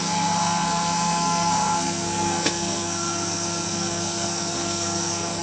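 Industrial carpet-drying fans (air movers) and dehumidifiers running together, a steady rushing blow with a constant multi-tone machine hum, drying out a water-soaked basement carpet.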